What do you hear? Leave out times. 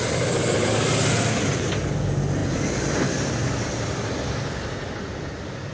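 Road traffic.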